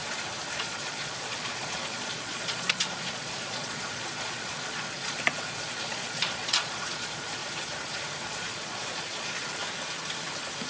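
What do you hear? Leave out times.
A steady hiss with scattered crackles and clicks, turning to irregular knocks.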